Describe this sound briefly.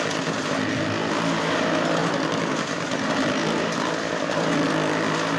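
Motorcycle engines running hard and steadily as the riders circle the vertical wooden wall of a well-of-death drum. The sound swells and fades slightly, again and again, with the laps.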